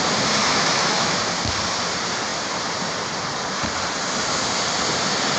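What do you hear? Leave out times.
Steady wash of distant sea surf.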